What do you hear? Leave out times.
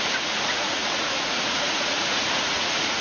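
A waterfall's steady rush of falling water, loud and even throughout.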